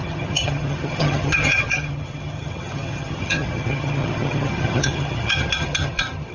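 Metal ladle clinking against a large aluminium cooking pot as rice is turned in it: a dozen or so sharp, ringing taps, three in a quick run about one and a half seconds in and another quick run near the end. A steady low rumble runs underneath.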